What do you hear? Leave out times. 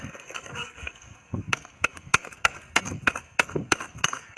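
Hammer striking the back of a long knife blade, driving it through the top of a tin-plate flour can that rests on a stone.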